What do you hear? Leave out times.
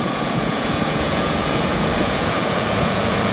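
Fendt 933 Vario tractor's six-cylinder Deutz diesel running steadily, with wind buffeting the microphone.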